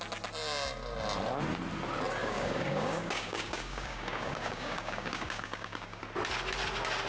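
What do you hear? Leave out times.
Modified cars driving past with engines revving, their pitch rising and falling.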